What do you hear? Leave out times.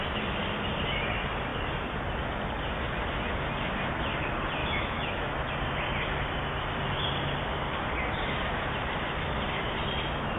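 Outdoor ambience: scattered short bird calls over a steady hiss of background noise.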